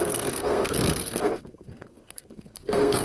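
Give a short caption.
Milling machine end mill cutting an aluminium block: a steady motor tone under a metallic cutting noise, in three stretches that start and stop abruptly.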